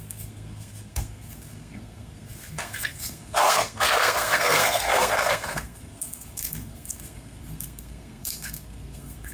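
Black 3D-printed plastic puzzle pieces scraping and clicking as the slotted parts are pushed together by hand, with a two-second stretch of scraping about four seconds in and a few light clicks.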